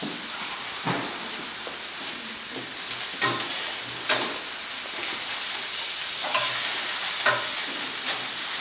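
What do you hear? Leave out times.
Steak sizzling as it pan-sears: a steady frying hiss, with a few sharp clinks of a utensil against the pan.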